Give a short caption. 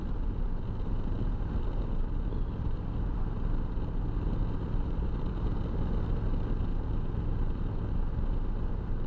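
Honda Rebel 1100 DCT's parallel-twin engine accelerating away.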